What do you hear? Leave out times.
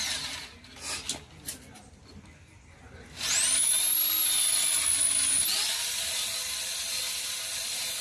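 Corded electric drill spinning a steel cable inside a motorcycle exhaust header pipe to scour out carbon.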